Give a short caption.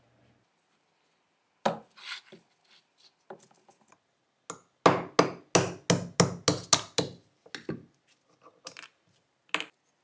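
Rusty Colt Model 1903 pistol parts clicking and knocking as they are taken apart on a bench. A few single sharp knocks come first.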